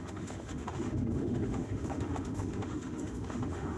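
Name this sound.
thunderstorm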